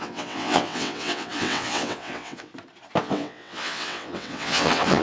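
Cardboard boxes and packaging being handled and rummaged through: rustling and scraping in two long stretches, with a few sharp knocks.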